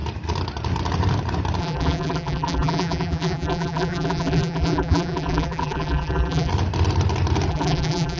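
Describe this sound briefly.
Drag-race car engines running loudly.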